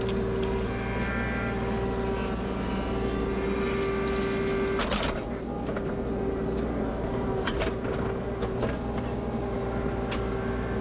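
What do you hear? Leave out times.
Mini excavator's diesel engine running steadily close up, with a hydraulic whine that comes and goes as the boom and bucket work. Scattered sharp knocks come from the steel bucket digging into clay and stones in a trench.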